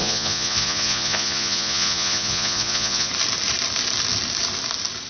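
Kale and green onions sizzling steadily in oil in a nonstick sauté pan, with a few light clicks of a wooden spoon stirring against the pan. The sizzle fades away near the end.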